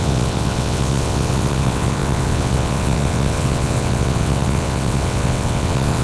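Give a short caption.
Cessna 172's piston engine and propeller droning steadily in flight, heard from inside the cockpit.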